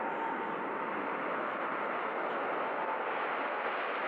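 Boeing 777-200's twin jet engines running at low taxi thrust as the airliner rolls by: a steady, even rushing sound with a faint whine early on.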